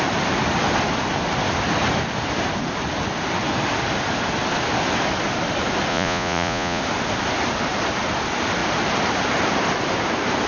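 River floodwater pouring over a concrete weir and churning below it: a loud, steady rush of falling white water, the river running high after heavy rain.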